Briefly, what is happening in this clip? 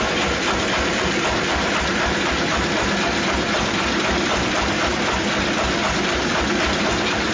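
Band sawmill machinery running steadily with no log in the cut: a continuous mechanical hum with a fast, regular low throb underneath.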